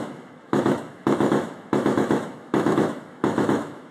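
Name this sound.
gun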